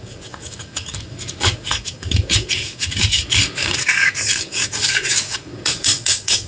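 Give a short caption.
Plastic tool scraping and picking at pressed eyeshadow in its metal pan, crumbling it to powder.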